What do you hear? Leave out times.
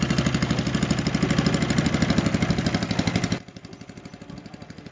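Small wooden fishing boat's engine running close by with a rapid, even beat.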